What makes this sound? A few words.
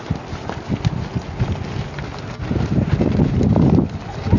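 horse hooves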